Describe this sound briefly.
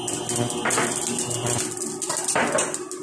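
Kitchen items clinking and knocking, most likely the glass spice jars being set down beside a stainless steel pot.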